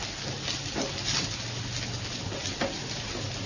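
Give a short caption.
A patty shallow-frying in oil in a frying pan: a steady sizzling hiss with scattered crackles and a few sharper pops.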